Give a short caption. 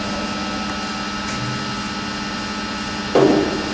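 Herber CNC tube bending machine running: a steady hum with whining tones that swells louder in stretches as it works.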